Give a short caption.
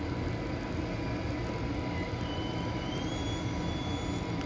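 DB class 101 electric locomotive standing with its equipment running: a steady low rumble with a thin steady whine.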